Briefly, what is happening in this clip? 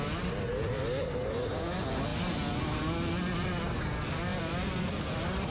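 Several race-car engines running hard together, their pitch rising and falling continuously as the cars accelerate and back off.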